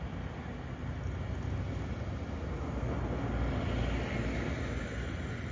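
Steady low rumble of city traffic, swelling slightly about four seconds in.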